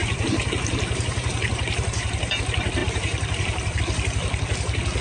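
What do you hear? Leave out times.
A small engine running steadily with a low, evenly pulsing drone.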